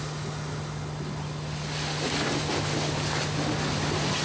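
A steady low hum under a noisy hiss, with a few soft rustles and knocks from about two seconds in as a pillow is pressed down on a person lying in bed.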